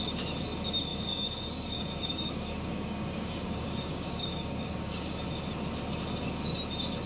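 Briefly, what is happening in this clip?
Heavy diesel earthmoving machinery running steadily, with a high metallic squeal, like crawler tracks, that comes and goes over the engine rumble.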